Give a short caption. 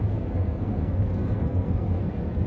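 Steady low rumble of road and engine noise inside a moving minivan's cabin.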